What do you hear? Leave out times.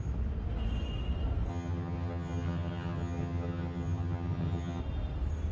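Steady low rumble of passing vehicles.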